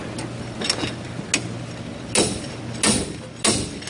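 Slide hammer being yanked to pull a CV axle out of its differential against the axle's retaining C-clip. After a few light metal clinks, the sliding weight slams into its stop in sharp metal clanks, four of them from about halfway in, roughly one every 0.6 seconds.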